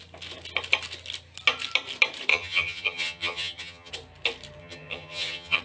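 Fingers patting and pressing thattai dough flat on a plastic sheet, giving irregular crinkling taps and clicks of the plastic, several a second, over a steady low hum.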